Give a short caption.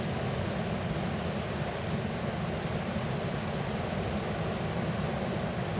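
Rushing river rapids: a loud, steady roar of whitewater tumbling over boulders.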